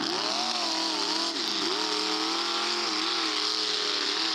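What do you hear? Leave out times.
Lifted mud-bog pickup truck's engine revving hard as it drives through a mud pit.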